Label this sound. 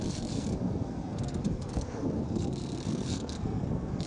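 fishing reel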